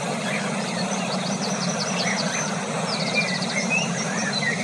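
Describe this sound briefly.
Cockatiels chirping in short, scattered chirps and squeaks, over a steady low hum.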